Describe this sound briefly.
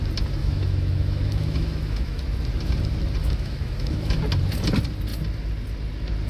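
Range Rover Classic driving off-road over a rough, wet track, heard from inside the cabin: a steady low engine drone under load, with frequent knocks and rattles from the body and loose contents as it bumps through the ruts.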